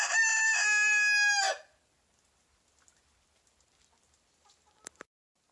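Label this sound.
rooster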